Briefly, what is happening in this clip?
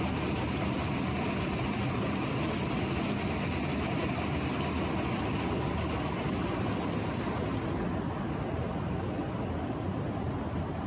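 Mountain creek rushing over rock ledges in a small cascade: a steady rush of water that slowly softens.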